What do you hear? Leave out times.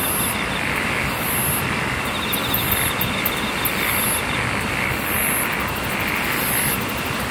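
Chorus of calling insects.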